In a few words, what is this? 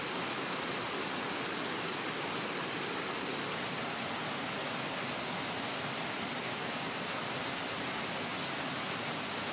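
waterfall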